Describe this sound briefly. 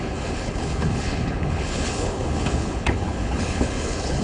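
Handling noises of a plastic taillight assembly being worked loose by hand.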